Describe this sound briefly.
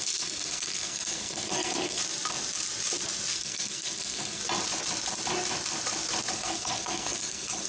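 Beaten egg sizzling in hot oil in a nonstick wok while a spatula breaks it up and stirs it, scraping and knocking against the pan.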